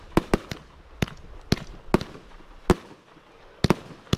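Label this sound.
fireworks cake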